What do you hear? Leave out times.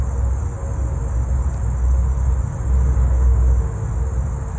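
Steady, high-pitched chorus of insects, a continuous pulsing trill, over a low rumble.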